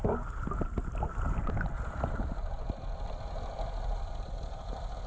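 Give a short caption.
Muffled underwater rumble and sloshing from a camera held under the water beside a boat.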